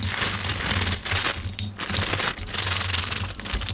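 Crinkling of a plastic cereal bag liner and the rustle of Special K Red Berries flakes as they are poured from it into a measuring cup: a continuous crackling rustle.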